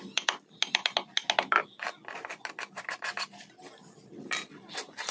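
Hand-held wood chisel scraping and paring teak, in quick runs of short scratchy strokes with a brief lull about two-thirds of the way through.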